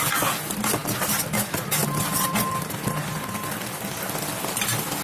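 A spatula stirring thick chickpea masala gravy in a steel kadai. It clicks and scrapes against the pan, busiest in the first two seconds, then goes quieter, with a few more clicks near the end.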